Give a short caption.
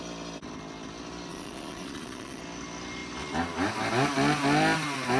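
A Stihl chainsaw's two-stroke engine catches and starts on a cold start after sitting all winter.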